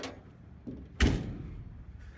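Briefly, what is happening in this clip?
Metal utility-bed compartment doors and their latches being opened and handled: a series of clanks and clatters, with three sharp metallic bangs spread through.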